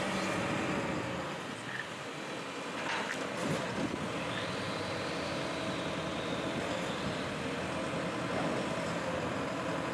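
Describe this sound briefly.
JCB 510-56 telehandler's diesel engine running steadily under hydraulic load as the boom retracts and lowers.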